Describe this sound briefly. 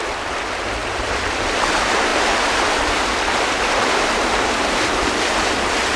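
Car driving through deep floodwater.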